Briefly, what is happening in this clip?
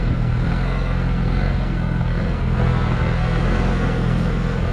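Vehicle engine running at a steady low drone while driving along a dirt track, with a constant rush of wind and road noise on the roof-mounted camera.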